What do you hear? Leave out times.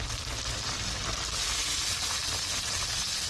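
Mangrove jack fillets sizzling in hot garlic-lemon butter in a frying pan as they are flipped with tongs.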